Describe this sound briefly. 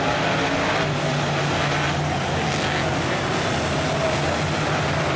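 A pack of BriSCA F1 stock cars racing round the oval, their V8 engines running hard together in a loud, steady drone.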